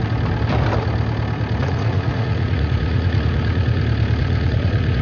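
Diesel engine of a JCB compact track loader idling steadily, with a short rustle about half a second in.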